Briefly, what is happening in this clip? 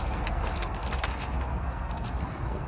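Crackly rustling and scraping of parchment paper being handled as whole herring are laid out on it, with many short sharp crackles over a steady low rumble.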